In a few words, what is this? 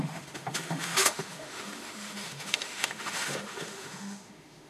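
paper rustling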